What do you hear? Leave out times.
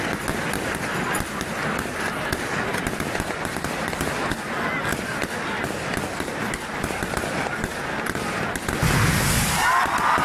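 Rapid, continuous crackle of firecrackers, with crowd voices underneath.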